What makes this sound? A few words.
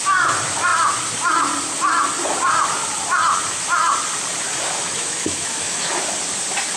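bird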